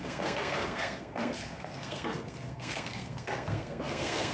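The cardboard box and plastic packaging of a hair trimmer being opened and handled: scattered scrapes, rustles and a few light knocks.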